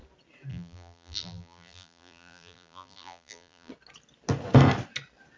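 A person chewing fried chicken with soft, quiet chewing sounds, with a brief louder noise about four and a half seconds in.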